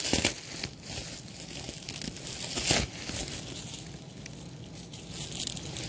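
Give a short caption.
Cardboard box and its packing being cut and torn open by hand: tearing, scraping and crinkling, with a few sharp knocks.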